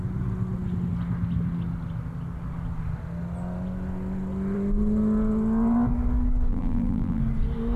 Hrušovský rybník, Brandýs nad Labem-Stará Boleslav, Czechia - Stones on the ice and the motorcycle
Very thin ice on the lake and the motorcycle in distant landscape